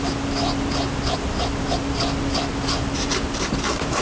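Paintbrush stroking white paint onto a cardboard shelf covered in glued paper towel: faint, quick scratchy brush strokes, about three a second.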